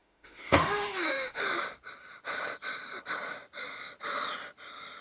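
A person's loud sudden gasp, voiced with a pitch that rises and falls, followed by rapid heavy panting, about two to three breaths a second.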